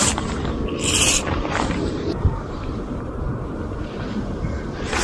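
Wind rumbling on the microphone, with a few brief hissing scrapes of fly line being pulled in by hand.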